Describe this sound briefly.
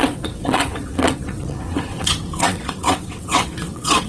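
A person chewing and biting pieces of chicken curry eaten by hand, close to the microphone.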